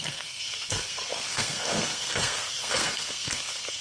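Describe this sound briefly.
Hand hoe chopping and scraping into soil and roots in irregular strikes.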